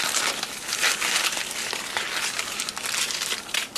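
Thin plastic packaging crinkling and rustling as small plastic parts bags are handled, with a sharper crackle near the end.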